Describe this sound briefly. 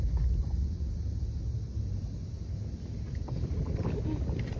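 Outdoor ambience: a steady low rumble, like wind on a phone microphone, with scattered faint clicks and handling noise and a faint voice now and then.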